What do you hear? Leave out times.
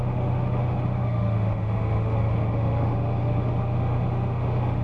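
Yamaha X-Max 250 scooter's single-cylinder four-stroke engine running while riding at low city speed, picked up close by the bike's camera. The steady engine note shifts slightly in pitch a few times as the throttle changes.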